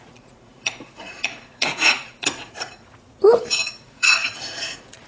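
Metal forks clinking and scraping against a bowl in a series of short, scattered clicks as bites of meat and sauce are picked up. A single short "ooh" comes a little past halfway.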